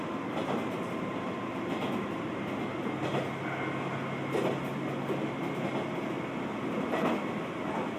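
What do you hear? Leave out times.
Interior running sound of a Kanto Railway KiHa 2200 diesel railcar under way.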